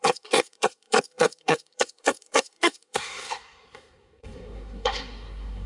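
About a dozen sharp, evenly spaced clicks, roughly three or four a second, stopping about three seconds in; a steady low hum starts near the end.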